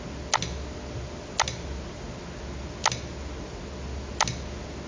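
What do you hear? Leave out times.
Computer mouse clicking.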